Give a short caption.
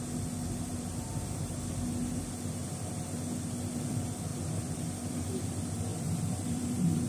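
Steady drone of running machinery: a constant low hum under an even high-pitched hiss, with no change in speed.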